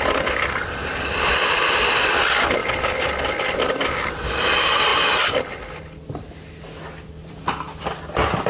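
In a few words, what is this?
drill press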